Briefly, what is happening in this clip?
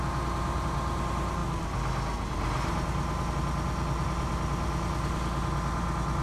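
Excavator's diesel engine running steadily at an even pitch.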